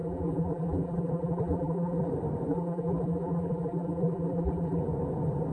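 Steady cabin noise of an Airbus A320 airliner in flight: a constant drone of engines and rushing air, with a low hum underneath and no change throughout.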